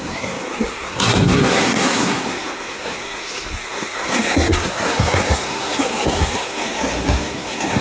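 A person jumping into a pool of water lands with one loud splash about a second in, followed by irregular splashing and water churning as swimmers move through the water.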